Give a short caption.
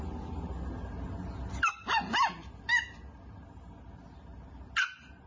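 Shih Tzu puppy barking in short, high-pitched yips, about seven in all at irregular intervals.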